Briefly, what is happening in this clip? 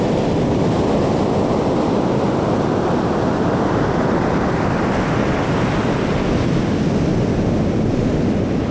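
Ocean surf breaking on a sandy beach, a steady rushing wash that swells and eases in slow surges as waves come in.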